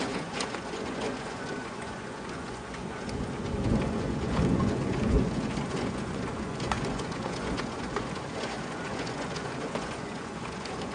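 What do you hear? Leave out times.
Thunderstorm: steady heavy rain.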